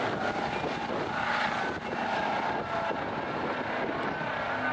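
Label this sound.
race cars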